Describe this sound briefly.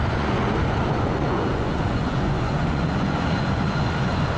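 Twin jet engines of an Airbus A330-200 at takeoff thrust, a continuous roar heard from the ground.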